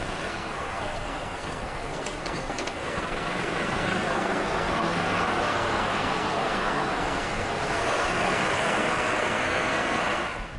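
Steady vehicle engine noise that grows louder over several seconds and cuts off suddenly near the end, with a few faint clicks about two and a half seconds in.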